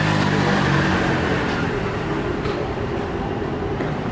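A motor vehicle passing close by, loudest at the start with its engine hum and tyre noise, then fading away over the next second or so into steady street noise.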